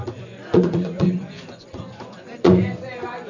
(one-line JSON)
{"title": "San Basilio Del Palenque, Bolívar, Colombia - Lumbalu Evaristo Marquez 02", "date": "2013-07-15 02:03:00", "description": "Last night of the funeral ritual celebrated in San Basilio de Palenque.\nZoom H2n inner microphones\nXY mode, head's level", "latitude": "10.10", "longitude": "-75.20", "timezone": "America/Bogota"}